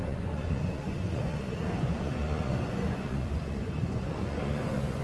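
Steady low rumble of outdoor background noise, without distinct events.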